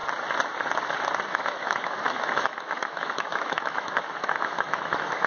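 Audience applauding, a dense steady patter of many people clapping.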